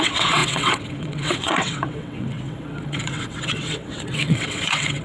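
Plastic folding phone stand being handled and worked open by hand: rustling and scraping with a few sharp plastic clicks, the loudest near the end. A steady low hum runs underneath.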